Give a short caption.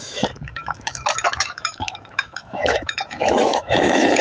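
Wooden chopsticks clicking and scraping against glass bowls as instant noodles are eaten quickly.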